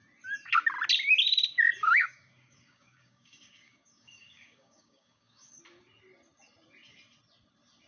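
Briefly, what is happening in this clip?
White-rumped shama (murai batu) singing in three short bursts of rapid, varied whistled phrases with long pauses between them; the last burst ends in a run of four quick repeated notes.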